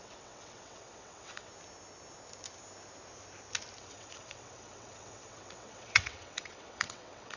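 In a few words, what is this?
hand saw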